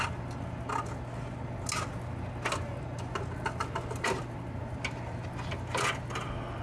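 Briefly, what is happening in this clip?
Plastic containers and tank lids being handled.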